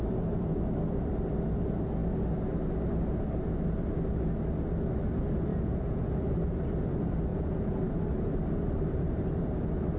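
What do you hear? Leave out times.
Steady road noise of a car cruising on an expressway, heard from inside the cabin: tyre rumble and engine drone with a constant low hum.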